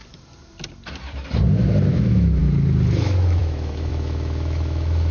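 Porsche 991.2 GT2 RS's twin-turbo flat-six starting on its stock exhaust: a brief crank about a second in, then it catches with a loud flare whose pitch falls over a couple of seconds and settles into a steady idle. It is the first start after a fresh ECU flash tune.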